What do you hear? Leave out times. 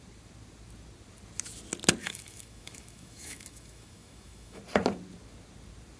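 Small plastic slime containers being handled on a table: a few scattered light knocks and clicks as they are picked up and set down.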